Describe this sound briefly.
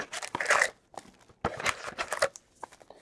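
A cardboard hobby box of Panini Chronicles baseball card packs being opened and emptied by hand, with tearing, crunching and crinkling of cardboard and wrapped packs as they are pulled out and stacked.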